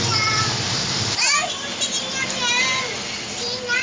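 A young child's high-pitched voice babbling and calling out in short bursts, over a steady low hum that cuts off about a second in.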